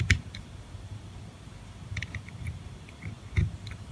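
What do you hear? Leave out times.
Jumper wire pins being pushed into the contacts of a plastic solderless breadboard: small clicks and light scraping ticks.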